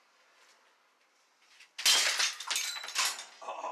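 A yo-yo smashed so hard that it breaks apart. A sudden loud crack about two seconds in is followed by pieces clattering for about a second, leaving only the axle.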